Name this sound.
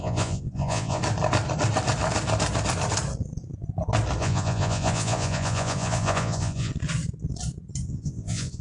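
grater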